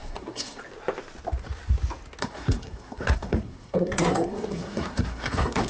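Irregular knocks, clicks and low thumps of fishing gear being handled on a small boat, with a brief voice about four seconds in.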